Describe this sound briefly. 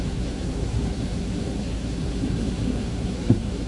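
Freightliner Cascadia's diesel engine idling, heard from inside the cab, under a steady hiss of truck-wash water spraying over the truck.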